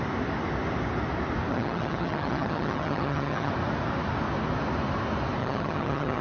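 Floodwater rushing in a torrent down a street, a steady, even rushing noise that holds at one level and cuts off abruptly at the end.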